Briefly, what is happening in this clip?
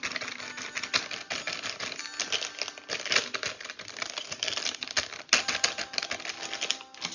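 Plastic packet of icing mix crinkling and rustling as it is shaken and squeezed empty over a mixing bowl: a dense, fast, irregular crackle.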